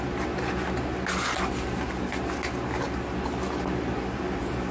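Skincare product packaging being handled and opened: a short rustling scrape about a second in, then a few light clicks and taps.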